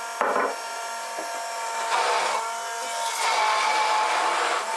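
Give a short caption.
Philips immersion blender's motor running steadily in a plastic jug of homemade mayonnaise, turning the already-emulsified egg and olive oil into a thick cream.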